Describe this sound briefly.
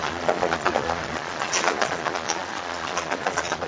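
Carriage of a 15-inch gauge miniature steam railway running along the track, heard from on board the open carriage: a steady rattling rush of wheels on rails with many small clacks and knocks from the rail joints and the carriage body.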